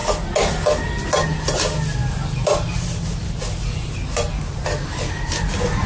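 Wooden spatula stirring and scraping dry granulated sugar in a nonstick pan over low heat, the sugar not yet melted: a scattering of soft clicks and scrapes at irregular intervals, about seven in all.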